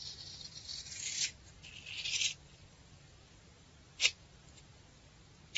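Scissors cutting woven fiberglass cloth: two faint snips, each a rasping shear lasting about half a second, in the first half, then a single sharp click about four seconds in.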